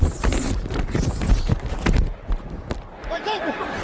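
Football players' cleats and pads during a play: a quick, irregular run of thumps and knocks from feet and colliding bodies, heard close up on a player-worn microphone, with voices coming in near the end.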